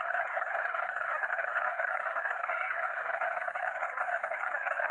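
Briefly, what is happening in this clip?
A dense chorus of frogs calling continuously, overlapping into a steady wall of sound, with a faint high steady trill of crickets behind it.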